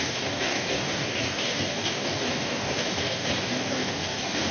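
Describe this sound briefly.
Heavy rain falling steadily, an even hiss of countless drops.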